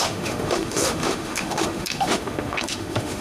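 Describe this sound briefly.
Close-miked eating: a man chewing and biting mouthfuls of braised meat and cold dishes, with irregular wet smacking clicks. Chopsticks scrape through the food on the paper.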